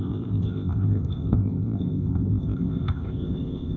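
Car engine running with a steady low rumble of engine and tyre noise heard from inside the cabin as the car moves slowly.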